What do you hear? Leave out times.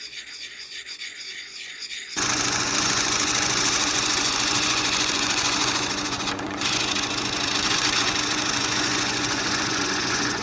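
Wood lathe running with a steady hum while a turning tool cuts the face of a large spinning oak platter, making long stretches of hissing, scraping noise. The cutting noise stops several times as the tool is eased off the wood, leaving the hum.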